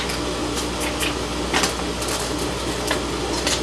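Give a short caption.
Cellophane crinkling and crackling in short, scattered bursts as it is folded and pressed flat around a small painted block.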